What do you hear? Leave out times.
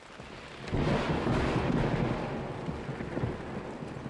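Rain falling with rolling thunder.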